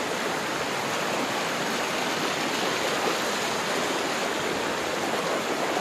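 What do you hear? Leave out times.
Floodwater from a breached river embankment rushing fast across flooded ground and a road, a steady, unbroken roar of running water.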